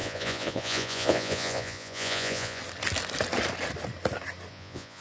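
Plastic packaging bag crinkling and rustling as it is handled, with scattered small clicks.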